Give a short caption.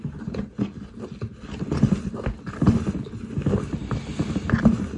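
Handmade toy washing machine running: its small motor hums steadily as the plastic drum turns, with irregular knocking and rattling from the drum and the wet towel tumbling inside.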